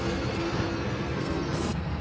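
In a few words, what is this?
jet airliner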